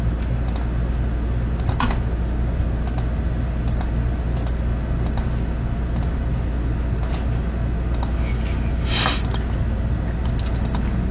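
Scattered light clicks of a computer keyboard and mouse, with a sharper click about one and a half seconds in and a brief cluster of clicks about eight and a half seconds in, over a low steady hum.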